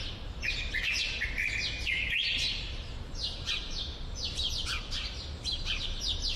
early birds at riad Denis Maisson
(Sony PCM D50, Primo EM172)
Marrakesh, Morocco, February 2014